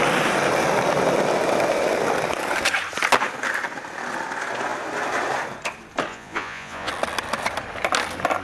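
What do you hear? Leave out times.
Skateboard wheels rolling over brick paving, a steady rolling noise.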